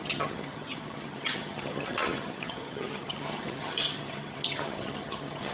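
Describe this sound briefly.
Close-up eating and drinking sounds: a sip of tea and soft chewing clicks.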